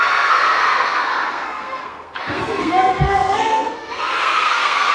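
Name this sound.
children crowd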